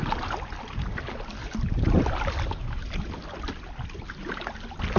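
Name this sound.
wind and paddling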